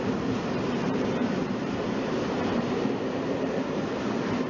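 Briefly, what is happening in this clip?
Electric freight locomotive sounding its horn as it runs through.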